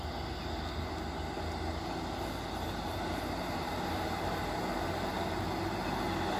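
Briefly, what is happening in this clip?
Hino 500 series truck's diesel engine pulling uphill, a steady heavy drone that grows louder as the truck comes closer.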